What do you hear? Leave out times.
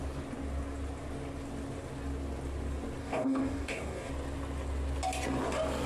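A metal spoon stirring and scraping mutton curry as it fries in an open pressure cooker.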